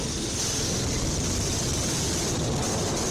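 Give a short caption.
Go-kart engine running hard around the track, heard from the kart itself, very loud and steady with a dense rushing rumble.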